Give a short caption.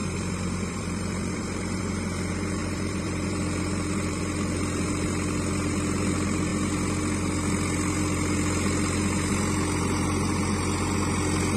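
Sonalika 50 RX tractor's three-cylinder diesel engine running steadily as the tractor works through mud, growing gradually louder as it comes closer.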